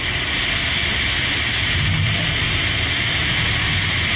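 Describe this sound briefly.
TIG welding arc on carbon steel pipe, a steady hiss as filler wire is dipped into the puddle on a root pass.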